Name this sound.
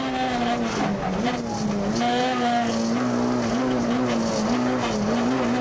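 car engine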